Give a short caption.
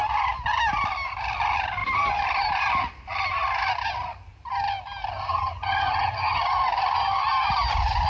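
A large flock of geese honking in flight, many overlapping calls without a break.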